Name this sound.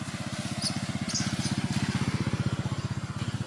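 vehicle engine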